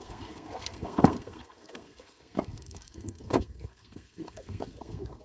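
Water slapping against the hull of a small fishing boat at sea, with a few irregular knocks and thuds.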